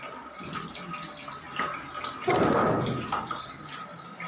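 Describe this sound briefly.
Water bubbling and trickling in a tarpaulin-lined fish tank, with a faint steady whine underneath.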